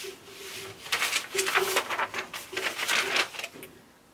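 Soft humming of a single steady note in short broken pieces, with paper sheets rustling through the middle of it.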